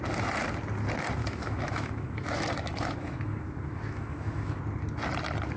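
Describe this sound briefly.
Clear plastic sheeting over a tent crinkling and rustling in a series of short, irregular swishes as it is handled and pulled.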